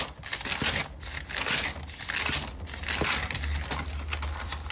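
Crinkling and rustling handling noise in a run of short, irregular strokes, one or two a second, over a faint low hum.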